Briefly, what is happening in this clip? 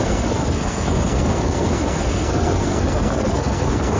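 Ferry underway at speed: a steady engine drone mixed with rushing water and wind on the microphone.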